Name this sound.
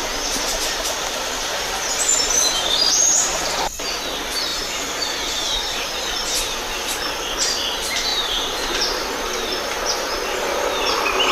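bird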